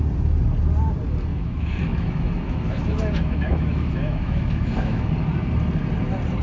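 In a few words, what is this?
boat motor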